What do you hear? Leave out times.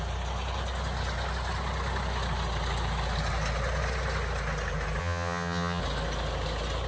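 Ford tractor's diesel engine running steadily while it pulls and drives a round baler through straw, with the baler's machinery working alongside.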